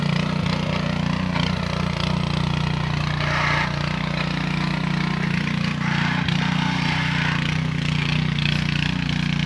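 Small engine of a tilling machine running steadily at an even speed while the soil is being turned.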